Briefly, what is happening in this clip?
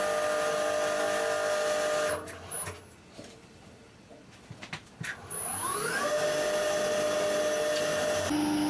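Electric drive of the Uzor-N1 cold-forging machine running its pipe-bender rollers, rolling a 20×20 mm square steel tube with a steady whine.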